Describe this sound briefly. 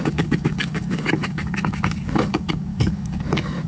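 Quick small clicks and taps of metal parts being handled inside an electric motor's end bell, as its wires and switch plate are worked on with a small tool.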